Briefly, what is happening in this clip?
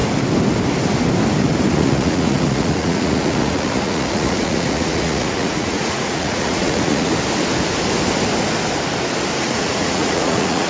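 Sea surf breaking and washing onto a rocky shore: a steady rushing noise that swells a little and eases off again.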